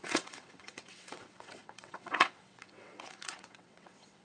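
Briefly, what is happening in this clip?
Handling noise as a picture book's page is turned.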